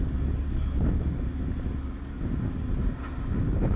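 Passenger ferry's engines running with a steady hum, under heavy wind buffeting on the microphone on the open deck.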